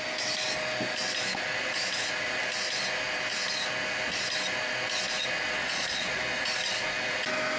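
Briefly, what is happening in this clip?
Bondtech BMG extruder's stepper motor whining steadily while it rapidly retracts and pushes filament back and forth in a retraction torture test.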